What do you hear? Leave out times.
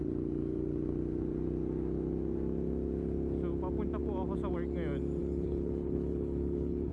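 Ducati Scrambler's L-twin engine while riding.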